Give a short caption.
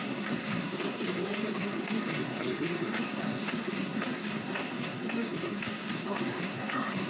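Belt-driven workshop machinery running off overhead line shafts with flat belts and pulleys.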